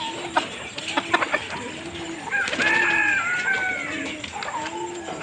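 Domestic chickens clucking: low, short clucks about once a second, with a longer, higher call that falls in pitch around the middle. A few sharp clicks are scattered through it.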